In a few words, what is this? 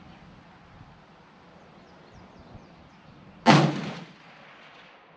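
rifle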